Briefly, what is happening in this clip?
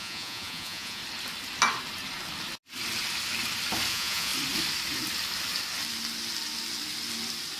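Masala-coated chicken sizzling in a nonstick frying pan while a spatula stirs and scrapes it, as the juices the chicken released cook off with no oil added yet.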